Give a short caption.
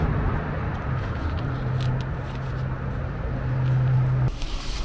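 Fabric window covers being fitted to a car.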